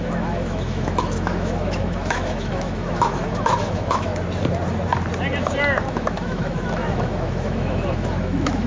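Pickleball rally: paddles striking the plastic ball in a series of sharp pocks, with three quick volleys about three seconds in before the point ends.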